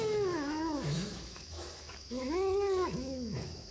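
A tabby kitten yowling twice while chewing a piece of food. The first drawn-out call falls in pitch; the second, about two seconds in, rises and then falls.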